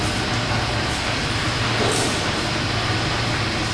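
A steady low hum of indoor background noise with a couple of faint knocks, one near the start and one about two seconds in, as people walk along a corridor.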